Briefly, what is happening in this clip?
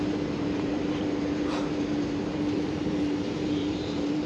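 A steady, unbroken hum at one constant pitch over an even rushing background noise, starting just after a brief dropout at the cut.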